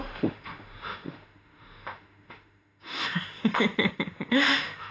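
Two dogs play-fighting, mouthing at each other's faces and growling. A growl cuts off just after the start, soft scuffles follow, and a louder bout of growling and snarling begins about three seconds in.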